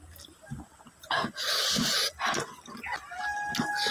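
Close-up mukbang eating sounds: mouth smacks, chewing and fingers squeezing rice, with a breathy rush of noise about one and a half seconds in. In the last second a steady high-pitched tone holds for about a second.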